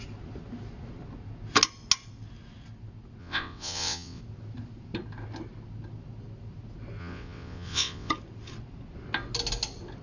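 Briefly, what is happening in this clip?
Toyota 1AZ-FE timing chain tensioner ratcheting as the engine is turned over by hand: sharp metallic clicks as its hook releases and the plunger steps out to set the chain tension. The clicks come irregularly, some single and some in short rapid runs.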